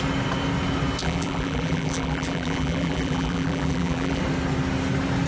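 Tractor engine running steadily at an even pitch, heard from inside the cab, with a few faint sharp clicks.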